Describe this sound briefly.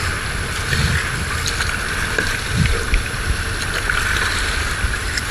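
River rapids rushing around a whitewater kayak as it is paddled downstream, with irregular low thuds.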